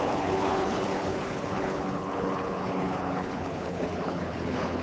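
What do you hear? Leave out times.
Boat engines running past over a steady wash of surf and wind on the microphone.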